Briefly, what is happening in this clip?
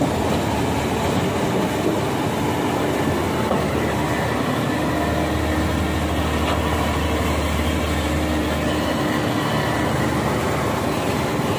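Caterpillar hydraulic excavator digging in broken rock: its diesel engine runs steadily under a dense mechanical clatter, with a few sharp knocks.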